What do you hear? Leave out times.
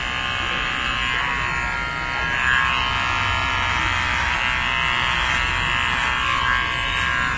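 Electric hair clippers buzzing steadily while cutting a head down to the scalp, the tone shifting slightly now and then as the blade is pushed across the hair.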